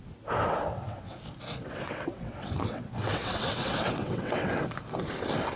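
Mountain bike ridden along a dirt singletrack trail: tyres crunching and scraping over the trail surface, with scattered sharp knocks and rattles from the bike over bumps.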